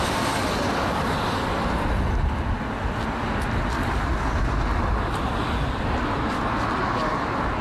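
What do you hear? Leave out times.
Road traffic noise: a steady wash of passing cars with a low rumble, and faint, indistinct voices.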